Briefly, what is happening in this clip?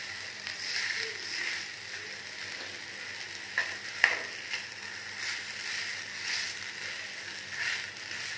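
Spiced mashed-potato kachori filling frying with a steady sizzle in a nonstick pan over a gas flame, while a metal spoon stirs and mashes it, scraping the pan with scattered sharp taps. The filling is being cooked through and mixed.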